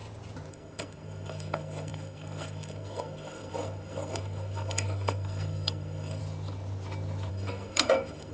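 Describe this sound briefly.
Metal clinks, taps and scrapes from hands and a screwdriver working the painted steel cowling and starter cup of an old Suffolk Punch lawnmower engine.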